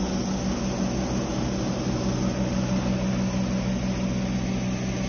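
An engine running steadily at idle: a constant low hum at a fixed pitch that does not rise or fall.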